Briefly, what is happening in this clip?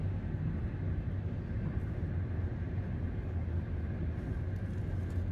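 Steady road noise heard inside a car cruising at highway speed: a low rumble of tyres and engine.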